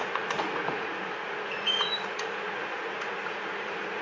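A few sharp plastic clicks of buttons on a DJI Mavic Air remote controller, then, about two seconds in, its internal buzzer sounds a short rising three-note chime as the remote powers on, the buzzer having been dampened.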